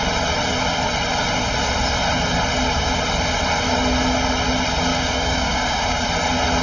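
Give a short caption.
Steady, even hiss at a constant level, with no distinct events.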